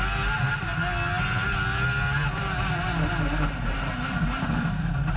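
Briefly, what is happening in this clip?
Suzuki GSX-R1000 K8 inline-four motorcycle engine in a Fićo racing car, heard from inside the cabin.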